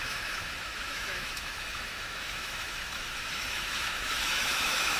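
Whitewater rapids rushing around a canoe's hull, a steady rush of water that grows louder about four seconds in as the canoe nears a breaking wave.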